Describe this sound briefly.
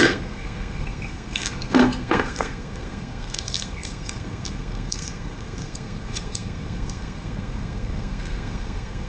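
A man slurping thick udon noodles.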